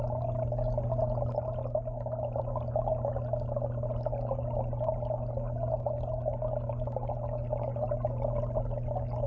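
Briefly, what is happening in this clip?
Water circulation in a waterfall aquarium: a steady, muffled rush of churning water with a low pump hum underneath.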